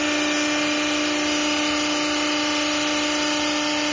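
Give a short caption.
Vertical hydraulic clothing baler's electric motor and hydraulic pump running with a steady hum.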